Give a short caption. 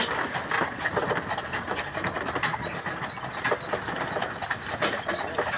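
Horse-drawn carriage rolling along a dirt lane: a continuous rattling and clattering of the wagon and its fittings, mixed with the hoofbeats of the two horses pulling it.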